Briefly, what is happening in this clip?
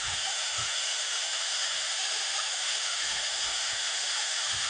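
Shallow stream water rushing steadily over rocks and through a stone fish-trap wall, with a few short low thumps.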